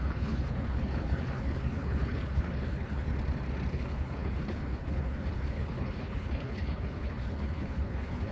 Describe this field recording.
11.01.2014 - Arriving at Cootamundra from Stockinbingal are a pair of 48 class Graincorp engines 48204,48218 on a loaded wheat/grain train.